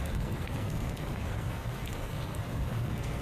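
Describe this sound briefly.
Heavy monsoon rain pouring steadily, a dense hiss of drops striking the ground.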